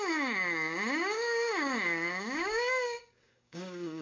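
A trumpet mouthpiece buzzed on its own: a loud, duck-like pitched buzz that swoops down low and back up twice, then stops about three seconds in.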